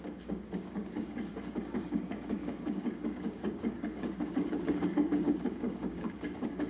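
Large cat exercise wheel spinning on its base rollers as a cat runs inside it: a continuous low rumble with a fast flutter and faint ticks.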